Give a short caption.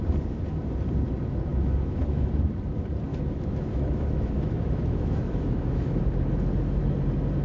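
Car interior noise while driving on a snow-covered road: a steady low engine and tyre rumble, with a few faint clicks.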